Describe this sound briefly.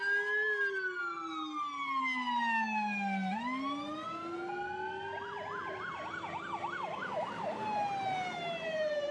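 Fire engines' diesel engines running with a low hum that grows louder.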